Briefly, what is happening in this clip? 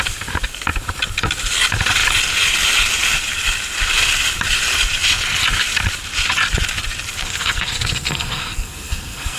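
Cross-country skis scraping and sliding over packed snow, with sharp irregular clicks and crunches as the poles are planted.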